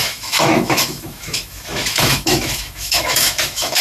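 Hands and a hand tool working inside an opened sheet-metal fluorescent light fitting: irregular clicks, knocks and scrapes.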